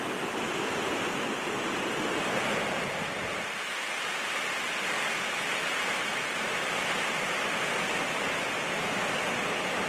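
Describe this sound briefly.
Fast, rocky mountain river rushing in white water: a steady, even rush of water noise.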